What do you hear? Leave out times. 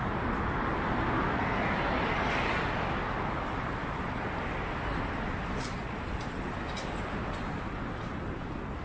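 Steady rushing noise of a bicycle ride: wind and tyre noise mixed with traffic hum.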